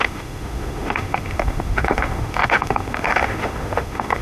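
Plastic lure packaging being handled: a run of sharp clicks and short crinkling crackles as the package is turned over and worked open.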